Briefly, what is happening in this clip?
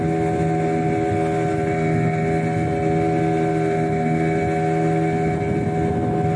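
A motorboat's engine running steadily while the boat cruises, a constant drone that holds one pitch throughout.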